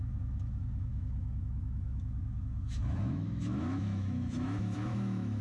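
Supercharged 5.2-litre V8 of a 2001 Dodge Ram 1500 idling steadily, then revved about halfway through, its pitch rising and falling a few times, with a few short sharp clicks over the revs.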